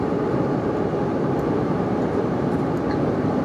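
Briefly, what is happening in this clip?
Steady cabin noise of a Bombardier CRJ-700 climbing after take-off: the rush of its rear-mounted General Electric CF34 turbofans and airflow, with a faint steady whine over it.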